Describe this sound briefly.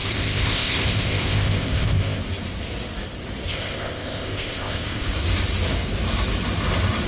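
Tank cars and covered hoppers of a mixed freight train rolling past close by: a steady heavy rumble of steel wheels on rail, with clicking over the rail joints.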